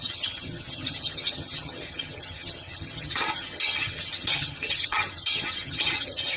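Sliced onions sizzling in hot oil in a large aluminium wok, stirred with a small metal ladle. From about three seconds in, the ladle taps and scrapes sharply against the wok several times while the oil spatters.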